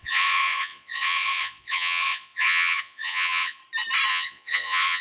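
Common brushtail possum screeching: about seven harsh, rasping calls in a steady run, each about half a second long. It is the defensive call of a possum bailed up by a terrier.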